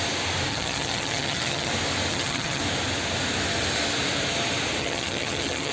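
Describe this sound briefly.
Steady mechanical hum and hiss.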